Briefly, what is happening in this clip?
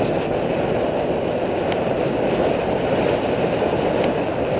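Wind rushing over the microphone and knobby tyres rolling on dirt singletrack as a Commencal Meta AM mountain bike is ridden fast, with a few small clicks and rattles.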